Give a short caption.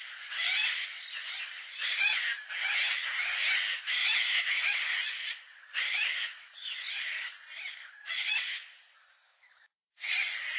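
Gang-gang cockatoo calling.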